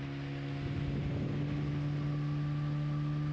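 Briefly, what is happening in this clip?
Outboard motor of a small speedboat running at a steady speed, a low even drone, with water and wind rushing past.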